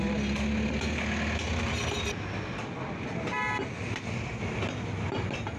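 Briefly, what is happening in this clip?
A steel meat cleaver chopping beef on a wooden log block.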